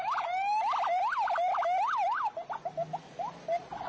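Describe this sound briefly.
Police car siren cutting in suddenly and cycling through quick chirps, a rapid pulsing tone, and repeated rising-and-falling sweeps.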